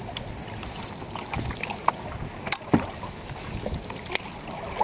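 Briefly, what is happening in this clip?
Open canoe moving down a fast-flowing river: steady water rushing and lapping along the hull, with paddle splashes and scattered sharp knocks throughout.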